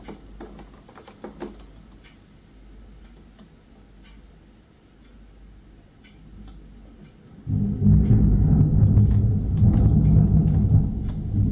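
Rain on a window, with separate drops ticking. About seven and a half seconds in, loud low thunder starts suddenly and keeps rumbling.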